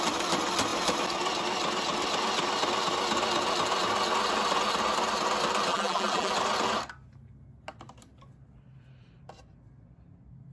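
Small portable electric sewing machine running steadily as it stitches a cotton mask, stopping abruptly about two-thirds of the way through. A couple of light clicks follow in the quiet after it stops.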